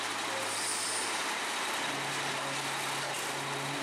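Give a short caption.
Autocar front-loader garbage truck with a Bridgeport Frontier body working a dumpster.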